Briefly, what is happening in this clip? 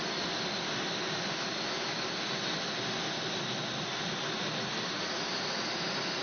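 Air rushing past the canopy inside a Bocian glider's cockpit in gliding flight, with no engine: a steady, loud rush of wind and a thin high whistle that shifts slightly in pitch a few times.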